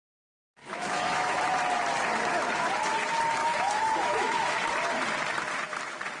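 Studio-audience applause and cheering, with whooping voices rising and falling over the clapping; it starts abruptly about a second in and tails off near the end before cutting off.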